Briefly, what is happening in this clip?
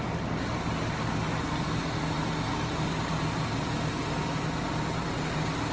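Machinery of a breakfast cereal production line running: a steady mechanical hum with a constant low drone. It grows louder.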